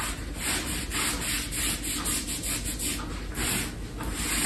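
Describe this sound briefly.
Cloth rubbing over painted wood, applying white furniture wax in quick repeated strokes.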